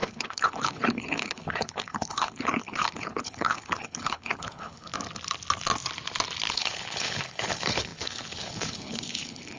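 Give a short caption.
Close-miked biting and chewing of a roasted German pork hock's crispy skin.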